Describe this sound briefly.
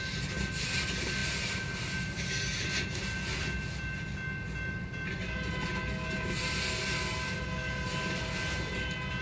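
Freight train boxcars rolling past at a grade crossing: a steady, unbroken rumble of wheels on rail, with a steady high whine running over it.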